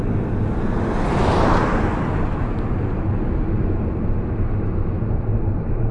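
Medium box truck's engine running as the truck pulls away along the road, with a brief hissing rush about one and a half seconds in.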